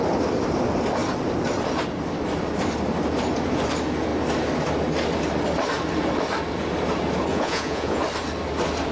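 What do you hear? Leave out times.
A passenger train's coaches running past on the next track, wheels clicking over the rail joints in a steady clickety-clack over a low hum.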